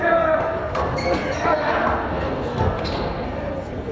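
Indistinct voices from players and spectators in a gymnasium, with a basketball bouncing on the hardwood court and short sharp knocks among them.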